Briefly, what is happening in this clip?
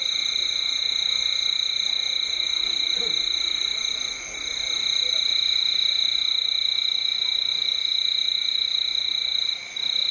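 Recorded forest ambience played as the dance's sound track.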